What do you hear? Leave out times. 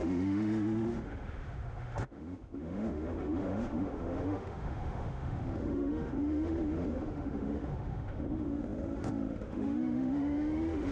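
Enduro dirt bike engine, heard from on board, revving up and dropping back over and over as the rider works the throttle along the trail.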